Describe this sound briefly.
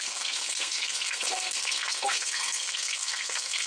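Potatoes and meat tipped into hot oil in an iron wok over a wood fire.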